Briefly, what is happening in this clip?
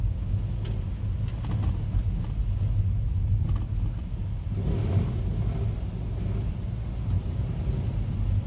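A car driving on a wet road, heard from inside the cabin: engine and tyres give a steady low rumble.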